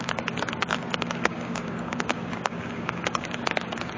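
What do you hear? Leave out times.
Rain falling steadily, with many sharp, irregular drops tapping on a hard surface close by, over a steady low hum.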